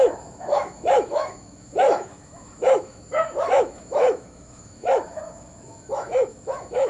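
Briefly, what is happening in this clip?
Street dogs barking at a lion to chase it off. A few scattered barks come first.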